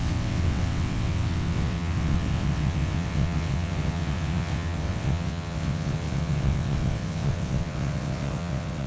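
6.2-litre V8 of a 2008 GMC Denali pickup idling steadily.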